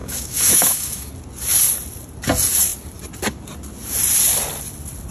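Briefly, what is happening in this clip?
Broom sweeping standing water across wet pavement.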